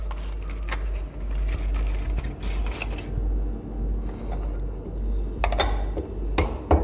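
Glassware handled on a lab bench: rustling and scraping as a conical flask of agar medium is unwrapped and handled, then three sharp glass clinks about five and a half to six and a half seconds in.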